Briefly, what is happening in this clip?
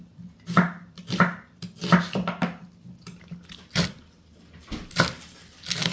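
A chef's knife chopping onion and green and red chili peppers on a wooden cutting board.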